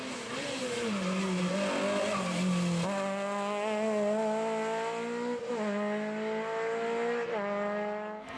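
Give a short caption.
Citroën Saxo VTS competition car engine, revving hard and falling back again and again as the car accelerates, changes gear and brakes through a slalom course.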